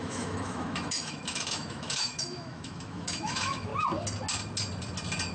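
A run of sharp clicks and knocks, irregularly spaced, with a short squeaky rising-and-falling call about three and a half seconds in.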